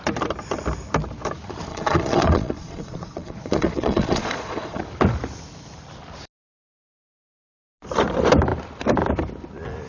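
Plastic boat seat being slid onto its seat base and settled into place: a series of knocks, scrapes and clicks of plastic against the mount. The sound drops out completely for about a second and a half in the middle.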